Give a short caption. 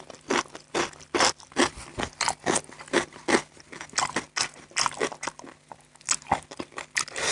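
Close-miked eating sounds of a man eating rice and fatty pork curry with his hand: chewing and wet mouth clicks in irregular bursts.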